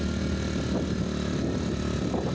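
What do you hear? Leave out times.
Motorcycle engine running as it rides along a rough road, with road and wind noise.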